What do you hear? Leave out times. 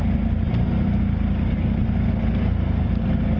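ATV engine running steadily as the quad is ridden along a muddy trail.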